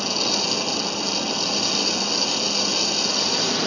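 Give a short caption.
Gas stove burner flame hissing steadily under a tea kettle, with no whistle tone yet.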